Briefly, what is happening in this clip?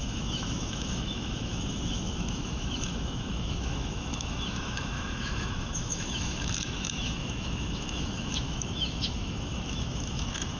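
Outdoor background.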